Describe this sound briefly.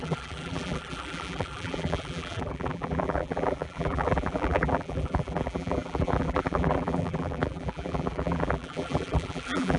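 Strong wind buffeting the microphone on a fishing boat at sea, a loud, gusty low rumble that goes on without a break, over the running of the boat.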